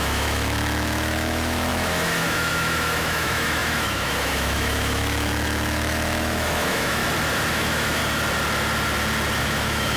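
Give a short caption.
Honda Varadero's V-twin engine under way through bends, its pitch rising under throttle and dropping back several times, over a steady rush of wind noise.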